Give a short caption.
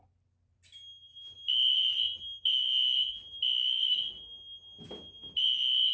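Fire alarm system going into alarm after a smoke detector test.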